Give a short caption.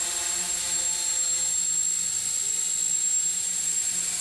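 Hexacopter's six electric motors and propellers buzzing steadily in flight.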